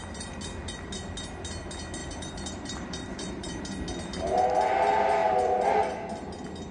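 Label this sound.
steam whistle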